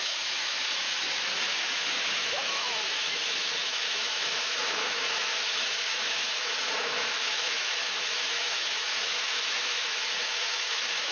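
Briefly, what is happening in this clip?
Hr1 'Ukko-Pekka' steam locomotive rolling slowly in.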